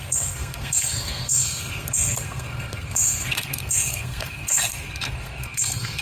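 High-pitched buzzy chirping, pulsing steadily a little under twice a second, typical of a calling insect. Faint bird chirps and a few light clicks sound behind it.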